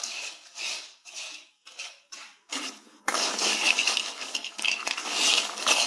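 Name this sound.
spatula stirring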